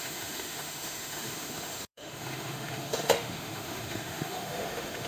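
Jackfruit seed vadas deep-frying in hot coconut oil, a steady sizzle of bubbling oil. The sound cuts out for a moment about two seconds in, and a little after three seconds the metal slotted spoon gives a couple of sharp clicks against the pan.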